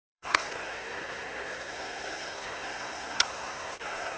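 Steady outdoor background noise, starting after a short gap of silence, with two sharp clicks: one about half a second in and one about three and a half seconds in.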